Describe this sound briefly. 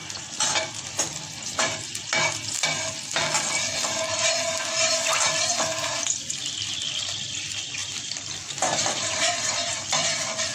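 Cardamom pods frying in hot butter oil (ghee) in a steel pot: a steady sizzle.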